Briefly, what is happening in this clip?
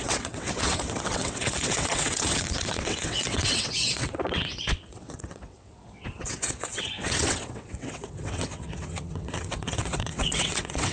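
Guinea pigs eating: a dense run of small crisp crunches and chewing sounds.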